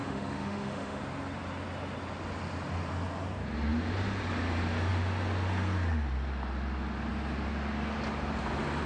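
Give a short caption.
Supercar engines running in slow street traffic, one car after another.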